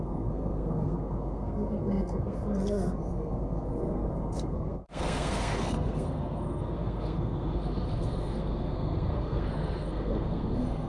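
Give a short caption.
Diesel lorry engine and road noise heard from inside the cab while driving: a steady low drone.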